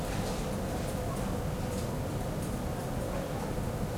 Quiet library ambience
Quiet university library, with only 10-12 people reading in silence. No voices, noise only from pen, page, book, chair and ventilation. Sometimes you can hear people outside talking and laughing.
Alterntive of my ambiance more noisy:
university, pen, ambient, soundscape, ambience, campus, background, library, page, book, field-recording, quiet